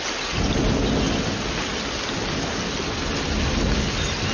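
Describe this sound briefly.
Steady rain with rolling thunder.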